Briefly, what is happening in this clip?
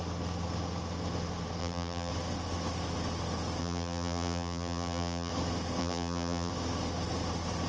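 Cessna 150's Continental O-200 four-cylinder engine and propeller running with a steady drone, holding the same pitch and level throughout.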